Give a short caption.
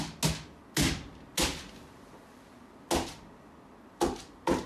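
Irregular sharp taps and clicks of art materials being handled and pressed against a paper-covered wall. Some come singly and some in quick runs.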